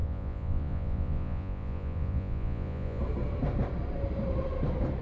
Zhongzheng East Rd., Tamsui District - walking in the street
walking along the trail next to the MRT track, Binaural recordings, Sony PCM D50 + Soundman OKM II